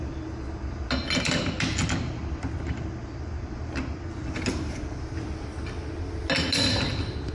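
Steel chuck key and jaws of a four-jaw lathe chuck clinking and rattling as the jaws are tightened onto a shaft. A cluster of clinks comes about a second in, and a single sharp metal clank rings briefly near the end.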